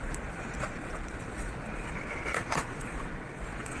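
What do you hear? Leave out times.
Plastic wrapping and bubble wrap crinkling and rustling as packaged parts are handled and unwrapped.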